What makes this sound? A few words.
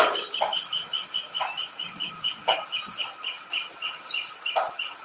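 bird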